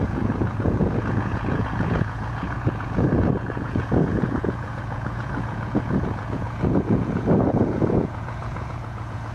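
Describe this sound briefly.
Two small diesel locomotives running with a steady low hum as they haul a plough brake van.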